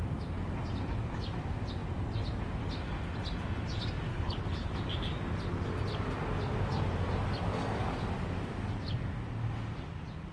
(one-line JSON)
{"title": "中琉紀念公園, Hualien City - in the Park", "date": "2014-08-29 10:23:00", "description": "in the Park, Traffic Sound, Birds, Sound from the railway station\nZoom H2n MS+XY", "latitude": "24.00", "longitude": "121.60", "altitude": "19", "timezone": "Asia/Taipei"}